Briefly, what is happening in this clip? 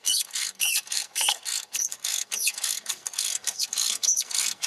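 Hand ratchet with a Phillips bit working back and forth in quick, even strokes, clicking on each return stroke, to back out a stubborn brake rotor retaining screw.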